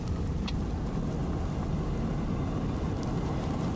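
Storm wind buffeting the microphone in a steady, loud low rumble, with rain noise and a few sharp ticks of raindrops striking the car.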